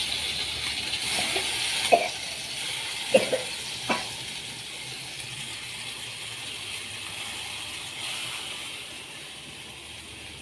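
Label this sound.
fork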